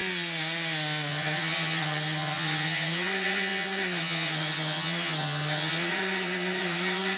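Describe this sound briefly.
Chainsaw running at high throttle and cutting Hovenia dulcis wood.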